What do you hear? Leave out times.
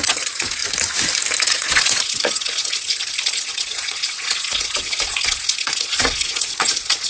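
Water splashing and trickling, with many scattered sharp knocks and clicks of things being handled.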